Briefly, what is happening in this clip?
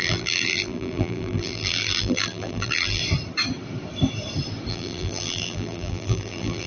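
Frecciarossa high-speed train passing.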